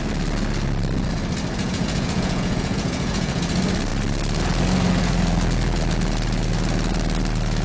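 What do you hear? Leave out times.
Briggs & Stratton 190cc single-cylinder four-stroke engine on a Craftsman self-propelled push mower running steadily. It is running again after its spark plug and ignition were checked.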